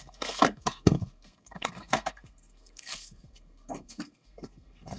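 Hands handling a cardboard trading-card box: rustling, scraping and light knocks of cardboard, busiest in the first two seconds, then a few scattered taps.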